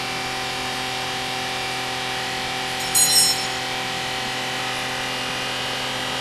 Osaka, Tennōji, Shitaderamachi - garage activity
近畿 (Kinki Region), 日本 (Japan), 31 March 2013